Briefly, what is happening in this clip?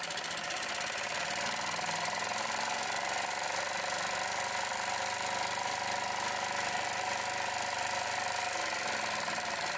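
Homemade single-cylinder steam engine, built on a 1970s Cadillac air-ride compressor, running on steam with a fast, even beat of exhaust chuffs.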